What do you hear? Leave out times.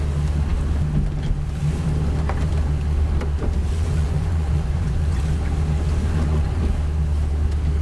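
Boat engine running steadily with a constant low hum, the boat moving slowly under way with wind and water rushing past.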